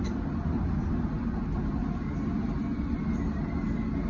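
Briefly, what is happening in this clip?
Docklands Light Railway train heard from inside the carriage while running: a steady low rumble of the train on the track.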